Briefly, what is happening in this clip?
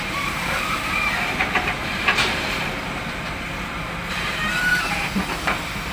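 Excavator's diesel engine running steadily, with scattered scrapes and knocks as the bucket digs and loads soil into a dump truck.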